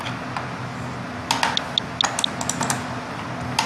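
Computer keyboard and mouse clicking: a few single clicks, then a quick burst of about eight clicks between about one and a half and three seconds in, and one more near the end, over a low steady hum.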